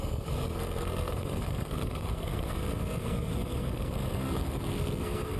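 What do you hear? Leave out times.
Sport motorcycle engine running at track pace, its revs climbing and dropping through gear changes, under heavy wind rush on the bike-mounted camera.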